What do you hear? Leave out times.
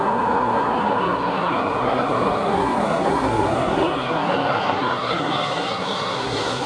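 Airbus A380 on final approach passing low overhead: a steady jet roar.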